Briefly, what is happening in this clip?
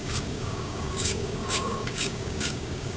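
Safety razor blade cutting stubble through shaving lather: quiet, crackly scraping strokes in quick runs, one short stroke after another.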